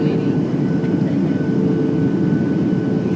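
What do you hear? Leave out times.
Steady cabin noise of a Southwest Boeing 737 in descent.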